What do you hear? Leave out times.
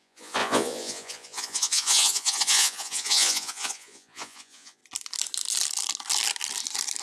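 Trading card packs of Topps Chrome Sapphire being torn open and their wrappers crinkled by hand, in irregular bursts of tearing and rustling with short pauses between.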